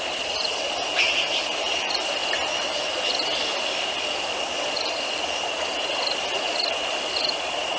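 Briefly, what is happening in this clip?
Evening chorus of insects and frogs: a steady high insect trill with a regularly repeated chirping above it, over a constant low wash of noise.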